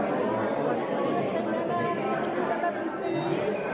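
Many people talking at once in a large hall: a steady, overlapping crowd chatter with no single voice standing out.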